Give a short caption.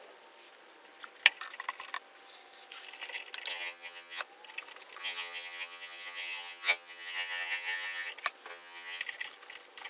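Hand screwdriver turning screws that mount stepper motors onto a 6040 CNC router's aluminium frame: scratchy turning and light rattling.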